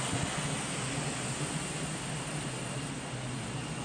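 Small model jet turbine of an indoor RC jet running with a steady hiss as the jet flies through a large hall.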